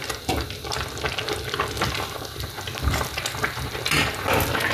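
Metal spoon stirring and scraping thick, simmering carrot halwa in a pan, with a faint sizzling and bubbling beneath as the milk cooks down. There are scattered soft scrapes, and two louder strokes about four seconds in.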